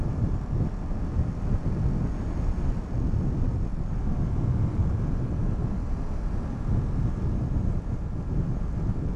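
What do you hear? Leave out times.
Ducati Monster motorcycle cruising steadily at highway speed, its L-twin engine running under a constant rush of wind and road noise.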